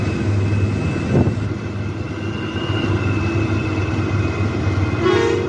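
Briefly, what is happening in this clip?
A vehicle's engine and road noise while driving, with a steady, slightly wavering high whine over the first two-thirds.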